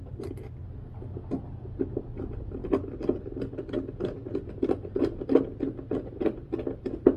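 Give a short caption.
Small screwdriver turning a terminal screw on a lamp socket.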